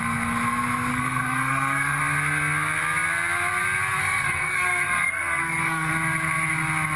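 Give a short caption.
Sportbike engine heard from on the bike, pulling through a run of corners at track speed, its revs rising and falling with the throttle.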